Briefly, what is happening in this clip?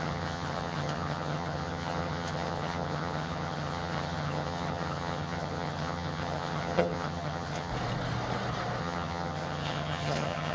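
Homemade compost trommel running: the motor-driven mesh drum turning with compost tumbling and rattling inside over a steady motor hum.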